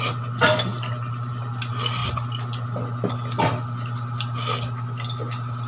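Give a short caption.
Metal spoon scraping and clinking against a plate while scooping up soupy food, in scattered irregular clicks, over a steady low hum.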